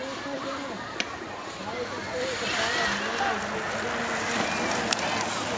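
Crowd of trackside spectators calling out and cheering over one another at a youth BMX race, growing louder about halfway through. Two sharp clicks.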